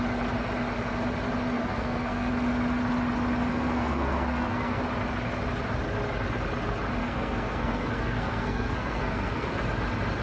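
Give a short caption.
Scania R124 heavy truck's diesel engine idling steadily.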